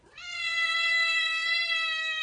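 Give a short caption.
A tabby cat yowls.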